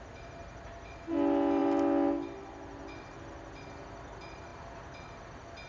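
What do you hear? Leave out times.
A diesel-hauled freight train with tank cars passing close by.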